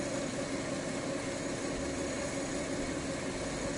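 Renault Laguna II's 3.0 V6 (L7X) engine idling steadily, warmed up.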